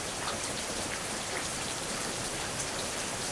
Lithuania, Kulionys, rain outside
just raining outside villas
18 September 2010